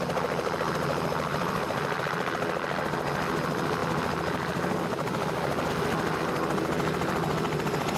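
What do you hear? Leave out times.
Robinson R66 turbine helicopter hovering low and landing, its rotor and turbine running loudly with a fast, even rotor pulse.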